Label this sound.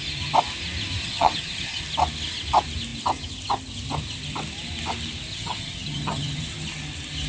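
chicken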